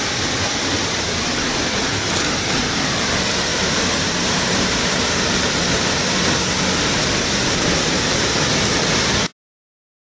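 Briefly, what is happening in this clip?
Waterfall.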